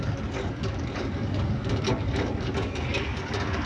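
Goods truck moving along a highway, heard from its open cargo bed: a steady low rumble of engine and road noise.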